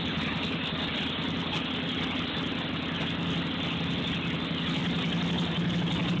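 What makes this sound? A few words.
motorcycle engine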